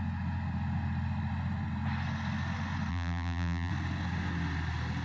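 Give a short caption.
Sonalika tractor's diesel engine running steadily under load while driving a rotary tiller through the soil, a constant low engine hum with a dense churning noise over it.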